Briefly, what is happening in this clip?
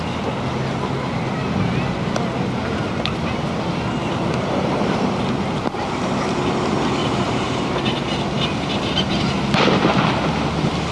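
Outdoor background on an old camcorder microphone.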